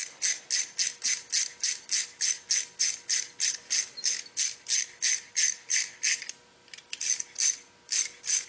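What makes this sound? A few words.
ratchet wrench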